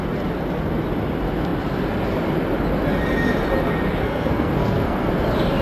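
Steady rumble of trains in a busy railway station, with a faint, brief high squeal about two and a half seconds in.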